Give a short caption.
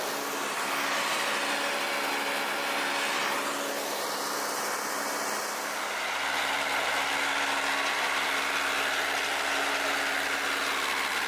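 LKT 80 forestry skidder's diesel engine running steadily.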